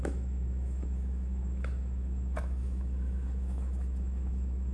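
Steady low hum with a few light taps and clicks as a cardboard phone box and its packaging are handled.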